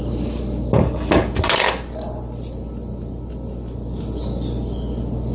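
Plate clattering as it is handled and set down: three sharp clinks about half a second in, then a fainter click near the end.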